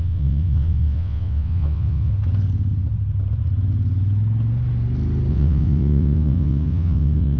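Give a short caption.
Honda Talon 1000R side-by-side's parallel-twin engine running under way, its pitch rising and falling repeatedly, with a few sudden steps.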